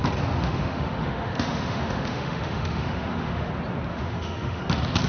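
Volleyball thudding off hands and the hard court floor a few times, sharp smacks that echo around a large sports hall, over a steady hall background of voices and shuffling.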